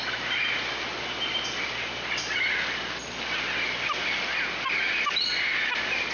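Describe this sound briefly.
Wild animal calls in forest: scattered short chirping calls.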